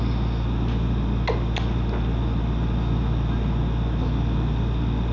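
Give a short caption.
Steady low room hum, as from an appliance or ventilation.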